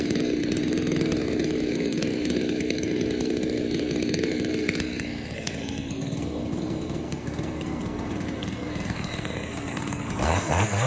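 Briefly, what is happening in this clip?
Gas chainsaw running hard while bucking a large log into firewood rounds.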